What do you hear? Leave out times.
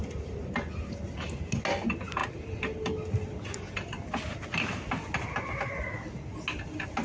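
Scattered light clicks and taps of hand work on the mounting of an electric motor.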